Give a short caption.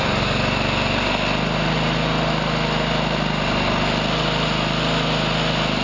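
GX200-clone single-cylinder engine fitted with a 3D-printed Roots supercharger catches on gasoline poured by hand into the intake.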